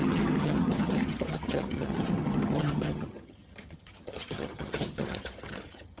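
A cat exercise wheel rolling as a cat runs in it, a low rumble with clicks and rattles that stops about three and a half seconds in. After that come a few faint taps.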